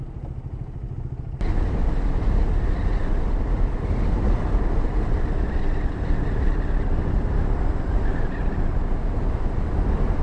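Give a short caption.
KTM 390 Adventure's single-cylinder engine running under way, with wind rushing over the helmet camera.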